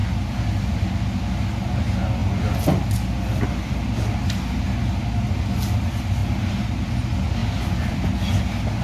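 Grappling on a gym mat under a steady low rumble of room noise, with scuffing and a sharp knock about three seconds in.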